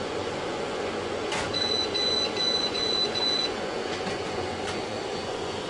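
Creality CR-10S control box beeper sounding five short high beeps in a row, just after a click, over a steady fan whir. It is the filament-change alert: the runout sensor has paused the print for lack of filament, and the printer is waiting for filament to be loaded.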